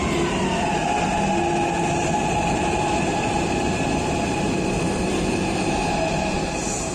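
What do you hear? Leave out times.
Barcelona metro train pulling into a station: a steady rumble of wheels on rail under an electric whine.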